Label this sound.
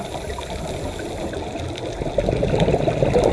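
scuba bubbles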